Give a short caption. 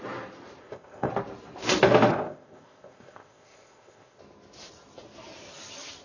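An LCD monitor's backlight assembly being pried and lifted apart by hand.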